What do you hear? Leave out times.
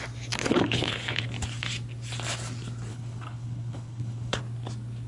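Handling noise: irregular rustling and scraping in two spells, with a few sharp clicks.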